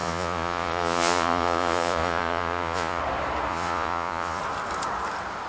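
A rushing noise that swells about half a second in and slowly fades, with a few scattered crunches of footsteps on leaf litter and debris.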